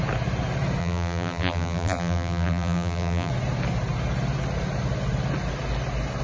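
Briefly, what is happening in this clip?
Heavy vehicle's engine running steadily at low revs as the tram is moved slowly out of the yard.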